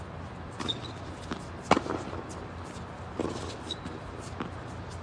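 Tennis ball struck by racquets and bouncing on a hard court during a rally: several sharp pops spaced about a second apart, the loudest about one and a half seconds in and near the end.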